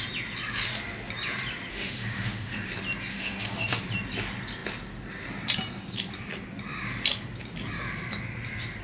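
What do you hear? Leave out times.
Soft wet clicks and smacks of rice and curry being mixed and eaten by hand, with chewing.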